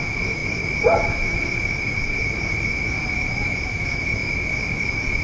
Chaude nuit d'été, les chiens se sont tenus à peu près tranquille c'est pas souvent que ça arrive. Évité de mettre le micro trop près de l'herbe, mais sur le balcon de la maison, car sinon les sauterelle conocéphales saturent l'enregistrement.
Ce mois de janvier est particulièrement chaud. Il fait 17° à 1400m et 20° à 1100m (la nuit)
fichier de 40mn (1h ne passe pas) recadré avec audacity 320 kb/s
Prise de son ZoomH4N niveau 92
Réunion